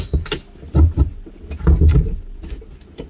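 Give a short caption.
Metal parts of an old Hitachi TR8 plunge router being handled as its base and springs are fitted back on: scattered clicks and knocks.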